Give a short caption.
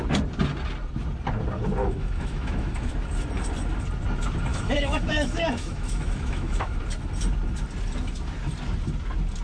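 Old Datsun 620 pickup rolling over rough grassy ground, a steady low rumble with rattles and knocks from the body.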